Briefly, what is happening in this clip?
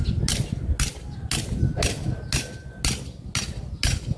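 Knife chopping into a large striped catfish (pla sawai).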